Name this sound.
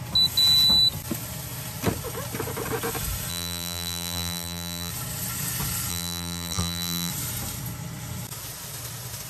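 rice cooker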